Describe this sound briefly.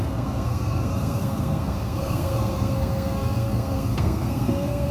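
Hidromek 230LC H4 excavator working.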